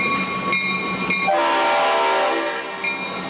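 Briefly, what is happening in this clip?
EMD GP11 diesel locomotive passing close by.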